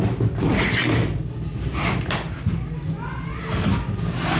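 Cardboard box being opened by hand: the lid and flaps rustle, scrape and knock a few times, with a short wavering squeak of cardboard rubbing about three seconds in.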